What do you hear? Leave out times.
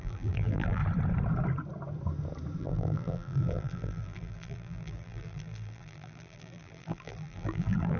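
Underwater sound heard through a camera housing.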